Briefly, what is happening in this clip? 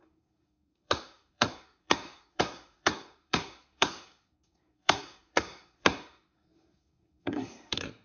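Wooden glove mallet pounding the hinge of a hot-water-treated Rawlings Pro Preferred leather baseball glove resting on a pillow.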